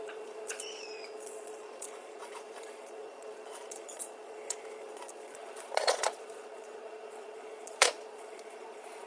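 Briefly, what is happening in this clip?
Small handling sounds of a utility knife cutting and scraping cable insulation on a wooden table: scattered light clicks over a steady hum.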